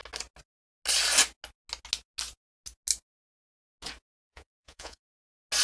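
Hand handling sounds of small gear on a tabletop: a string of short clicks and taps, with two longer scrapes about a second in and near the end, and dead silence between each sound.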